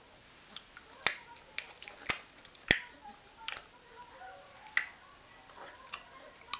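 Teething baby gnawing on a soft toy: irregular wet mouth clicks and smacks, about a dozen, with a quick run of them near the end.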